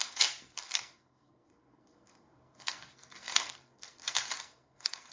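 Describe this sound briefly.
GAN 356 X magnetic 3x3 speedcube being turned fast by hand: quick runs of clicking and clacking as the layers snap into place.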